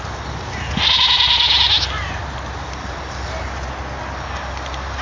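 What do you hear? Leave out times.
Young horses whinnying.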